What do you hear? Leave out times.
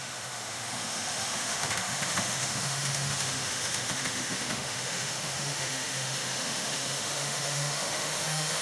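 OO gauge model Class 37 (Class 97/3) locomotives running on the layout: a steady motor hum under a wide rumble and hiss of wheels on the track.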